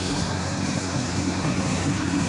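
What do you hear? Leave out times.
Battery-powered push lawn mowers running under load, their motors and blades making a steady hum.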